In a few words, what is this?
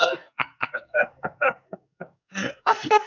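laughter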